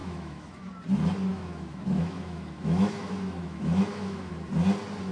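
Built Toyota pickup's engine revved in short bursts, about once a second, as the rig crawls over a rock ledge.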